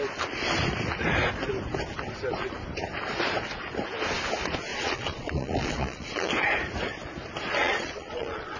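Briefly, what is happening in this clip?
Indistinct, low voices in short scattered bursts.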